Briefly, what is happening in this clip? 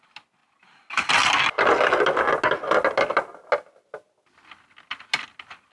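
LEGO Technic plastic parts clicking and clattering as the hand-turned control axles spin the football players and the small ball is knocked about.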